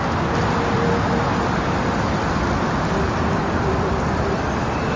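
Steady forest ambience: an even rushing like wind through trees, with a few faint soft held notes underneath and a faint short whistle near the end.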